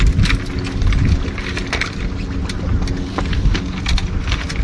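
Wind buffeting the microphone as a steady low rumble, with many scattered light clicks and taps.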